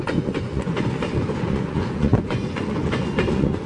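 Empty freight flatcars rolling past close by: a steady rumble of wheels on rail, with sharp clacks a few times a second as the wheels cross rail joints.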